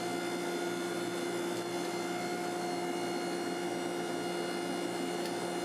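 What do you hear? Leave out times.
A steady hum made of several steady tones.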